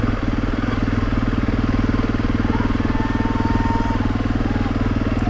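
Honda CRF300 Rally's single-cylinder engine running steadily at low speed while being ridden, a low, even pulsing.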